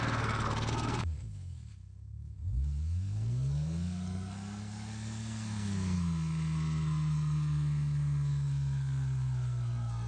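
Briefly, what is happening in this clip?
Engine revving high and dipping as its tyres spin in a smoking burnout.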